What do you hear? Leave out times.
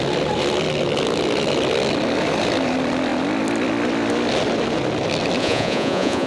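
Onboard sound of a 450 cc four-stroke motocross bike racing, its engine note rising and falling continuously as it is revved hard through corners and straights, with other motocross bikes close by.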